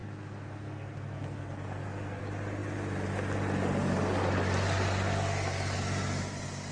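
A motor vehicle's engine running at a steady low speed as it comes close, growing louder to its loudest about four seconds in, then easing off.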